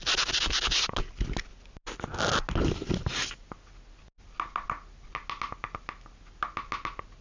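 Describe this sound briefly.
Paper dragon puppet worked right at a microphone. First come crinkling paper rustles.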